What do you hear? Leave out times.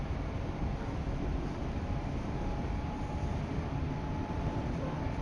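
Passenger train running at speed, heard from inside the carriage: a steady rumble and rail noise with a faint steady whine.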